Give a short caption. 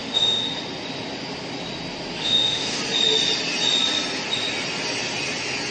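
Factory machinery noise.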